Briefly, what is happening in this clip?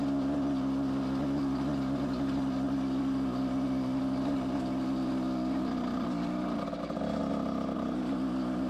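Beta RR 50cc two-stroke enduro motorcycle engine running under throttle as it is ridden up a dirt track, its note shifting in pitch.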